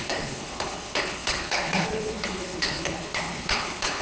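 Chalk tapping and scraping on a chalkboard as an equation is written: a dozen or so sharp, irregular taps as each number and sign goes down.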